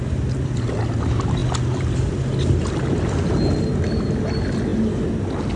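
Kayak being paddled: the paddle blades dip and swish through the water with small splashes and drips, over a steady low noise.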